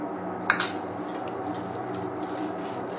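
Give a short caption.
Hand mixing grated bottle gourd and gram flour in a stainless steel bowl, with a few sharp clinks of metal against the bowl over a steady low hum.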